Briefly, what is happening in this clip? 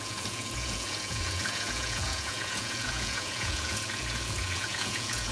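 Chopped garlic and onion sizzling steadily as they sauté in oil in a stainless-steel pot.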